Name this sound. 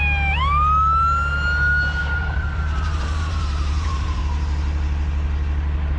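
truck engine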